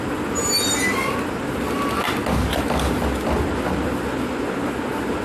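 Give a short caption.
A plastic film-camera body being handled on a hard bench: a short squeaky scrape.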